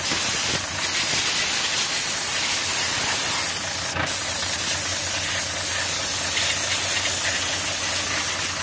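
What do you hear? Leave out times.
Compressed-air blow gun hissing steadily as it blows dust out of a truck filter, fed by a coiled air hose from the truck's air system. A diesel truck engine idles underneath.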